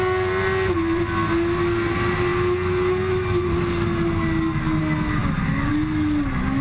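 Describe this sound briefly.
Kawasaki ZX-10R's inline-four engine at high revs, heard from on board the bike with wind noise. The engine note climbs and drops again and again with the throttle and gear changes.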